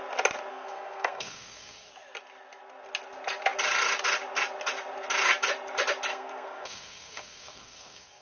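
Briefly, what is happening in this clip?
Handheld electric drill boring through a steel bracket held in a bench vise, running in stop-start bursts as the bit bites into the metal.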